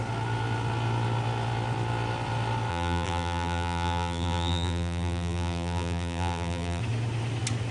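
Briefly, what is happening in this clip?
Petrol pump dispenser motor humming steadily while fuel runs through the nozzle into a motorcycle's tank, with a few light clicks.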